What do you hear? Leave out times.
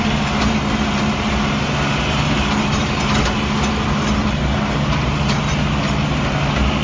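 John Deere tractor engine running steadily while a feeder wagon unloads feed.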